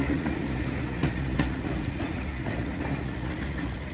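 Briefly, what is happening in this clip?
Passenger coaches rolling past on the track, their wheels clicking over the rail joints.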